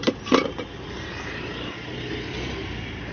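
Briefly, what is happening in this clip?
A few sharp clicks and knocks of small objects and the phone being handled close to the microphone, over a steady low rumble of street traffic.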